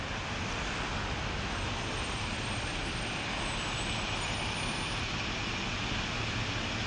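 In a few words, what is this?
traffic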